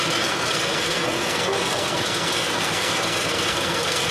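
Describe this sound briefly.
Industrial machinery running steadily: a continuous mechanical drone with several steady tones through it, unchanging throughout.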